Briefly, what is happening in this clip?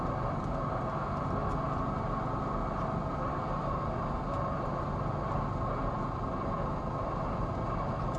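Ship's anchor windlass running steadily, heaving in a wire rope to haul up the anchor chain: a steady mechanical rumble with a constant whine over it.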